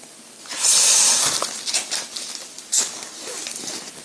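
Plastic shrink wrap on an LP record jacket being picked at and torn by fingers. There is a crinkly tearing burst about a second in, then scattered small crackles and a sharper click near three seconds.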